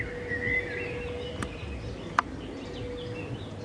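Birds chirping and twittering in short gliding calls, over a faint steady hum. Two sharp clicks come a little over one and two seconds in.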